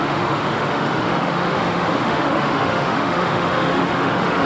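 Construction-site machinery running steadily: a low hum under an even rush of noise that does not change.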